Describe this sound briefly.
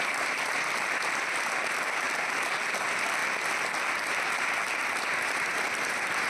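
A large crowd clapping in steady, dense applause that does not let up.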